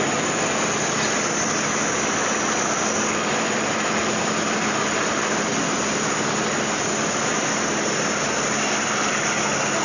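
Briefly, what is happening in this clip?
Steady outdoor wash of water and wind with a low hum from a passing container ship.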